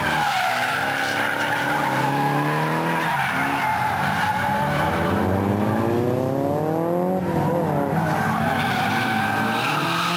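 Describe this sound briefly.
Drift cars sliding through a corner: rear tyres squealing steadily while the engines rev up and down several times as the drivers work the throttle.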